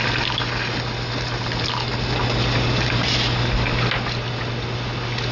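Water poured from a cup into a saucepan of chicken stew on the stove, then the stew simmering, with a few short knocks. A steady low hum runs underneath.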